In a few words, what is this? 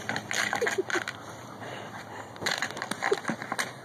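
dog with frisbee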